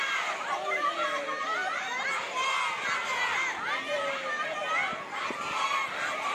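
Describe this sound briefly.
A crowd of schoolgirls shouting together, many high voices overlapping without a break.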